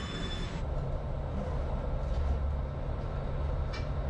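Passenger train running on the rails, a steady low rumble heard from inside the carriage; a high hiss over it dies away about a second in.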